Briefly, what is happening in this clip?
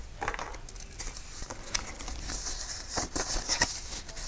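Paper bills and a paper budget sheet rustling and crinkling as they are handled and slid into a clear plastic binder envelope, with scattered small clicks.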